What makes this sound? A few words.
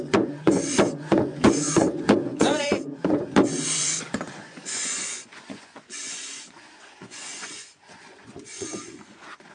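impacts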